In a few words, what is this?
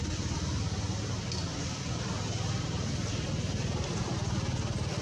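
ambient noise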